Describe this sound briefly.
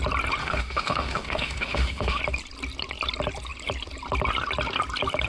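Shallow river current heard through a camera submerged among riverbed stones.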